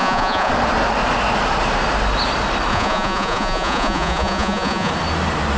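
Outdoor background ambience: a low steady rumble and hiss, with a few faint short high chirps.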